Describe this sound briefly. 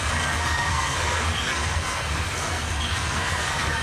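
Loaded coal gondolas and hoppers of a freight train rolling past, a steady loud rumble and rattle of steel wheels on rail, with faint high-pitched wheel squeals now and then.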